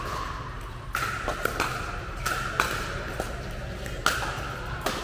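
Pickleball rally: the hollow plastic ball popping sharply off paddles in a quick string of hits, several about a fifth of a second apart in a fast exchange, each hit ringing briefly.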